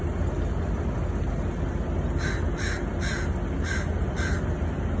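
A crow cawing repeatedly: six short caws starting about halfway through, over a steady low hum.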